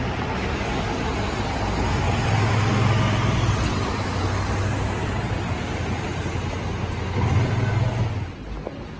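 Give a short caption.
Street traffic: cars and vans driving past, engines humming over tyre noise.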